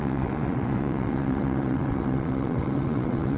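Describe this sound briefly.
New Holland 8070 combine harvester running in the field, its engine and threshing machinery giving a steady drone with a constant low hum, heard from on the machine.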